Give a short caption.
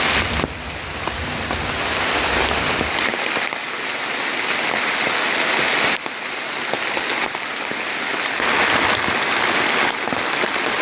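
Heavy rain falling on a plastic tarp roof, a dense steady hiss.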